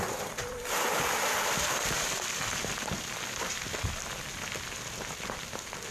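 A wheelbarrow load of stones and gravel tipped over a slope: a sudden loud rush of tumbling rock about a second in, then scattered clattering and knocking of stones rolling down the loose gravel, slowly fading.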